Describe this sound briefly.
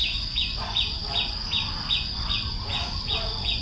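Outdoor ambience: a steady high-pitched insect drone.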